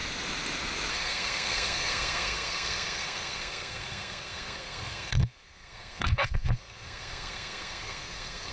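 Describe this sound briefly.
Whitewater of a steep creek running at high water, heard from a kayak at water level: a steady rush broken by sharp splashes and water slapping on the boat and camera.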